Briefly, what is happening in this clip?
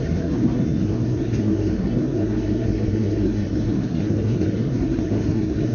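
Steady low rumble of an Airbus A330-300's engines and airflow heard inside the passenger cabin, even in level throughout.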